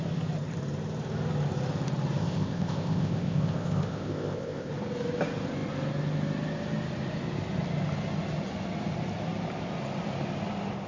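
A motor vehicle engine running steadily as a low hum, with a faint whine that slowly rises in pitch in the middle and a single sharp click just past halfway.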